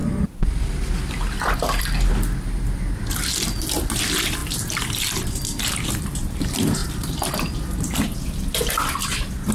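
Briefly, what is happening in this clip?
Water splashing and dripping over a scooter's plastic body panels and floorboard and onto wet floor tiles as it is washed by hand, in uneven splashes.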